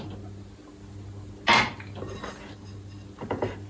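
Bread dough being mixed in a glass bowl with a silicone spatula: one sharp clink of glass a little under halfway through, and a few lighter taps near the end.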